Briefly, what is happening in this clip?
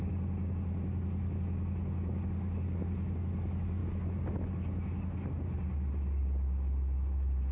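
LS-swapped Chevrolet S10's V8 engine and exhaust droning steadily under way, heard from inside the cab.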